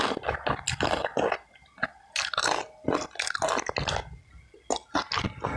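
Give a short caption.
Close-up chewing and biting of tender braised chicken eaten by hand: irregular wet mouth clicks and bites.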